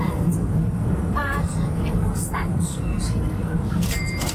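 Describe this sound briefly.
Steady low drone of an airliner's cabin noise, with a woman talking over it.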